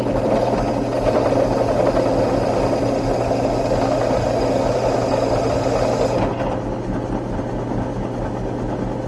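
Drill press running with a solid carbide bit cutting into a steel plate: a steady motor hum under a rough, grinding cutting noise. The cutting noise stops about two-thirds of the way in, leaving the motor running on its own.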